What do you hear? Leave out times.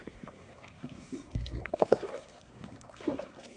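Kayak paddling: paddle blades dipping and splashing in the river at an uneven pace.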